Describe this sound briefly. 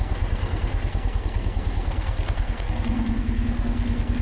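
BMW R45's air-cooled flat-twin boxer engine running as the bike rides along.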